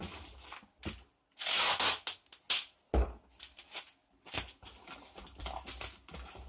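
Clear adhesive tape pulled off the roll and pressed onto a paper-wrapped parcel, with paper rustling under the hands. A loud rip comes about two seconds in, a shorter one just before three seconds, then a sharp knock.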